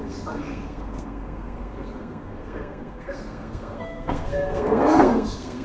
Underground from Goodge Street to Euston Stations
Travelling from Goodge Street (Tottenham Court Road) to Euston Station.